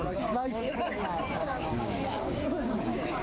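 Crowd chatter: several people talking at once, their voices overlapping with no single clear speaker.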